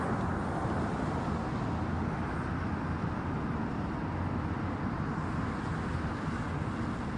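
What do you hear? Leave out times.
Steady highway traffic: a continuous rush of tyres and engines that swells and eases as vehicles pass.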